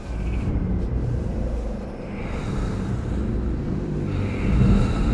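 Wind turbine's low drone and rumble, swelling with a soft whoosh about every two seconds as the blades sweep past.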